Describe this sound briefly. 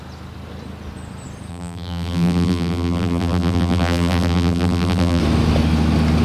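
Narrowboat's diesel engine running at idle.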